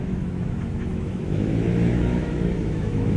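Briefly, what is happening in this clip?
A motor vehicle engine passing close by.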